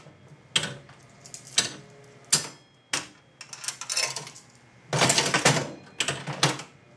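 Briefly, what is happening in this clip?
Jennings Sun Chief five-cent mechanical slot machine being played over and over: a run of sharp metallic clicks and clunks from the handle mechanism and the reels spinning and stopping.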